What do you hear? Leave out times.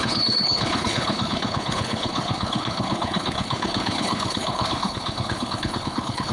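A small motor van's engine runs with an even chugging pulse, fading slowly as it moves off.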